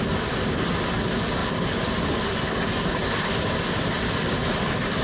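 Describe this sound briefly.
A passenger train carriage running along the rails, a steady rumble and rattle of wheels and coach heard by an open window.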